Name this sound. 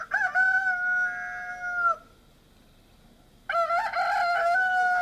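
animal call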